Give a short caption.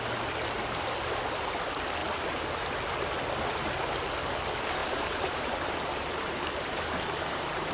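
Small creek running over rocks in a shallow riffle, a steady rushing wash of water.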